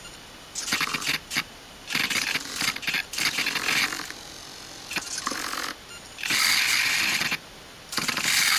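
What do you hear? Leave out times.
Small hobby servos turning a model bomber's 3D-printed gun turret, whirring and buzzing in short bursts with brief pauses between them.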